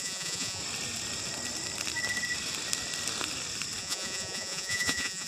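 Steady high-pitched chorus of night insects, with a thin tone that swells briefly a few times and a few faint scattered clicks.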